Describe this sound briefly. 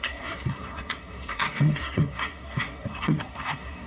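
Irregular light clicks, taps and small knocks of a nut being turned by hand onto the bolt that holds a transformer down in a metal amplifier cabinet.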